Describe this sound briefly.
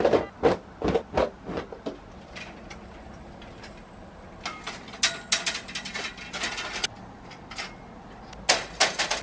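A folding clothes drying rack being opened out: its metal rails and hinged joints clack and rattle.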